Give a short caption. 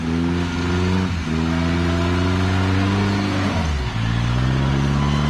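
Modified off-road 4x4's engine revving hard under load as its tyres spin in deep mud: a few quick throttle blips.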